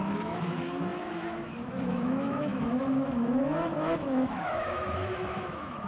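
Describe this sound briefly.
Drift car engine revving hard, its pitch rising and falling again and again as the throttle is worked through the slide. Rear tyres screech as they spin in the smoke.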